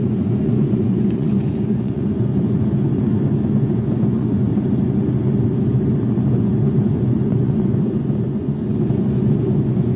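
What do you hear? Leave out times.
Steady low drone of an airliner in flight, engines and airflow heard from inside the cabin through a mobile phone's microphone, with several steady low hums in it.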